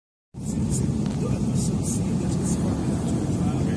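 Passenger-jet cabin noise: a loud, steady low rumble that starts abruptly about half a second in, with faint passenger voices behind it.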